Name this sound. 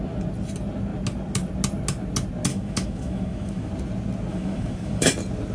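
hammer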